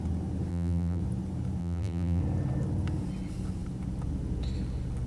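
Steady low engine drone, with a few faint ticks over it.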